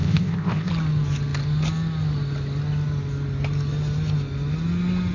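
Spinning fishing reel being cranked to bring in a hooked fish: a steady, slightly wavering whirr that starts and stops abruptly, with a few sharp clicks early on.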